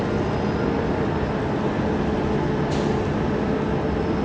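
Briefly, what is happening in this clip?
Steady jet-engine noise from an airliner at taxi idle.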